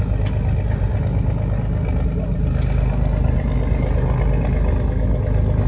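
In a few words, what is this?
boat engine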